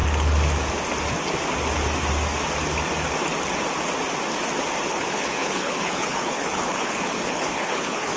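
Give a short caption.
Shallow creek water running steadily over rocks.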